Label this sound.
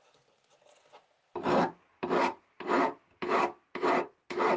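file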